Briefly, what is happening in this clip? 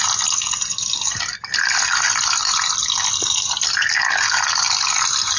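Tap water running in a thin, steady stream into a basin.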